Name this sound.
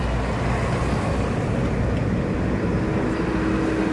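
tractor engine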